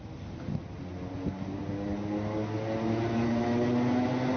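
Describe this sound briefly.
London Overground Class 317 electric multiple unit pulling away, its traction motors whining steadily higher in pitch and growing louder as it gathers speed.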